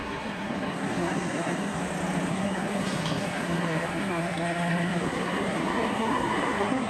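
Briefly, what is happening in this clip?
Zanussi Super Jetsystem front-loading washing machine in its intermediate spin: the motor and drum come up to speed suddenly and run with a steady hum and whine.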